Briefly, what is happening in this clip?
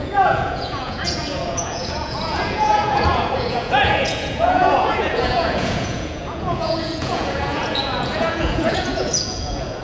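Basketball game in a large gym: a ball bouncing repeatedly on the hardwood court, with players' voices calling out, all echoing in the hall.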